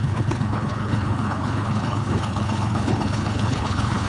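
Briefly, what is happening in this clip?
Honda Giorno AF24's 50cc two-stroke single-cylinder engine idling steadily on the stand.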